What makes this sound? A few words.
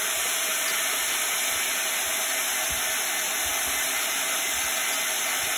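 hair dryer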